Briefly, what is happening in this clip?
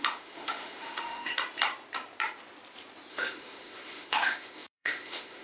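Chickens pecking feed from dishes.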